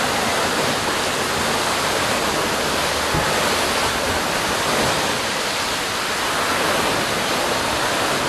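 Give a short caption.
Tall fountain jet of water shooting up and falling back into its pond: a steady rush and splash of falling water.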